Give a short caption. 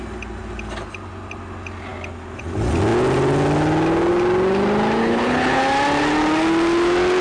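A car engine revving.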